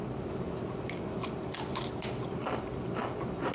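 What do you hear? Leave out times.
Wavy potato chip crunching as it is chewed.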